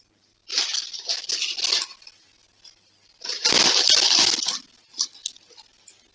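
Paper being handled, crinkling and rustling in two bursts, the second louder, with a short rustle near the end.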